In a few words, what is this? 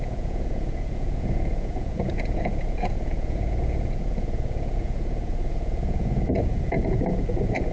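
boat deck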